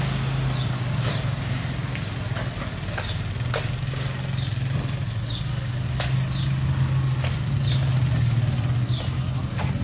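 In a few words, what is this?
vehicle engine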